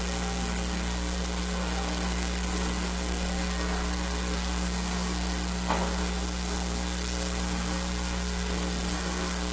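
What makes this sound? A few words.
mains hum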